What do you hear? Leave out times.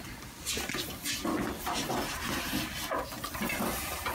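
A rubber base ring being stretched by hand and worked over the lip of a chrome hydraulic salon chair base.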